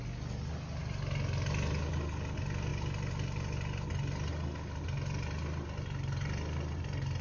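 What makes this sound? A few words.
car engine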